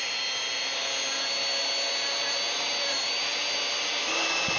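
Dremel rotary tool running at high speed with a cotton buffing bit, polishing a metal hold-down clip: a steady high whine whose tone changes abruptly about four seconds in.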